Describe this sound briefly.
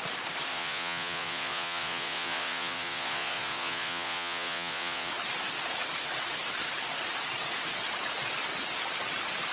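Steady rushing and splashing of rainwater pouring over rock ledges as temporary waterfalls after a downpour.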